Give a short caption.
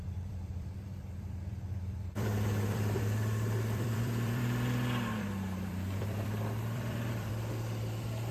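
Jeep Cherokee XJ engine working off-road.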